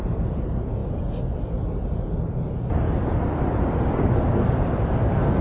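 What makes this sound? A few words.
city traffic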